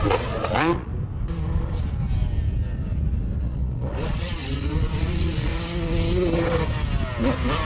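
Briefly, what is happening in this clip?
Dirt bike engines revving at a motocross jump.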